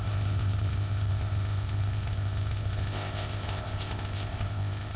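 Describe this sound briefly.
John Deere utility tractor's diesel engine running steadily at idle.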